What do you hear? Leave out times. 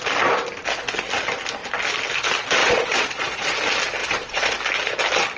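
Clear plastic wrapping on a plastic cookie tray crinkling and crackling as it is handled and peeled back.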